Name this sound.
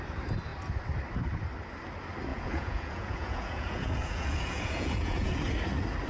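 wind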